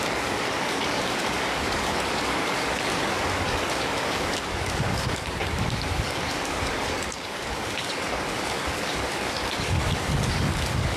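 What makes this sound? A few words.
rain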